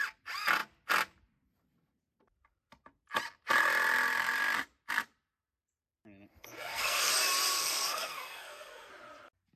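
Electric power tool running in short bursts: four quick ones at the start, a run of about a second midway, then a longer run of about three seconds that slowly winds down near the end.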